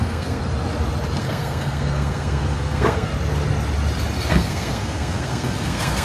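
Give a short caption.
Street traffic.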